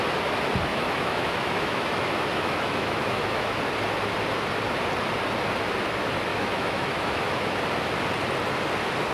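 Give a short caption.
Steady rushing of a large mountain waterfall.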